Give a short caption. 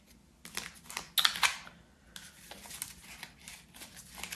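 A deck of Kipper fortune-telling cards being shuffled by hand: faint, irregular clicks and rustles of card edges.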